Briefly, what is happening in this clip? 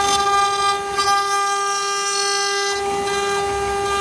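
CNC router spindle whining at a steady high pitch as its bit carves a wooden column turned on the rotary fourth axis, with the noise of the cut wood underneath.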